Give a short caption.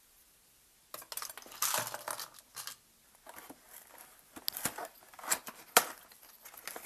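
Cardboard box of a LEGO Technic set being torn open and emptied: several separate bursts of tearing and rustling with a few sharp clicks, and plastic bags of parts crinkling as they are handled.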